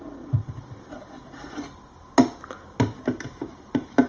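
Light plastic clicks and taps from a Play-Doh dentist playset being handled, about seven in quick succession in the second half as its hinged plastic jaw is lifted open.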